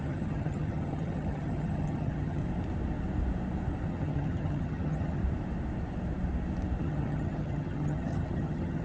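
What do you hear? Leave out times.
Steady low rumble of background noise with a faint hum, unchanging throughout.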